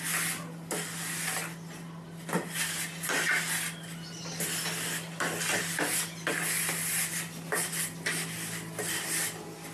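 A long metal straightedge dragged and worked back and forth over a wet sand-and-cement mortar bed to level a floor screed: an irregular gritty scraping with occasional sharp knocks, over a steady low hum.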